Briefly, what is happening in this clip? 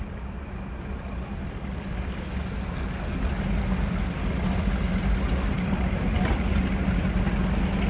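Motorboat engine running at slow speed, a steady low rumble that grows louder as the boat comes close by.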